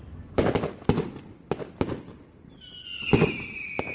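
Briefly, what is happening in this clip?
Aerial fireworks display: a rapid string of shell bursts and sharp reports.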